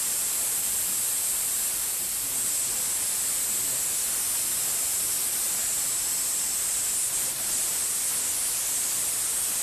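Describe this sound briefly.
Handheld nozzle of an Enrich Fogger bed-bug machine jetting vapor: a loud, steady hiss, strongest in the high treble.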